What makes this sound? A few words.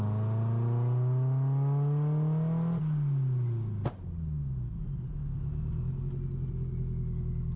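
car engine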